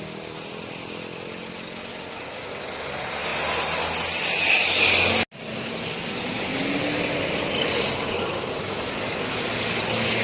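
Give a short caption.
Road traffic going by close at hand: motorcycles, cars and heavier vehicles passing one after another, each swelling and fading.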